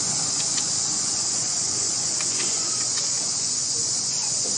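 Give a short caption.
Steady, high-pitched drone of an insect chorus, unbroken throughout, with a few faint ticks.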